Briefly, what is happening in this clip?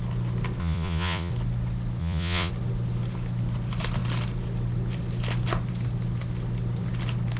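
Clear plastic bag crinkling and rustling in short, irregular bursts as it is handled. A steady low hum runs underneath.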